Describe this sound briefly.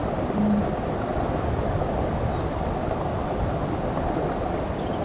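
Steady low rush of a high, fast-running river.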